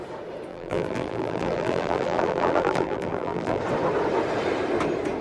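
Passenger train carriages rolling past. The steady rumble comes in suddenly about half a second in and cuts off near the end.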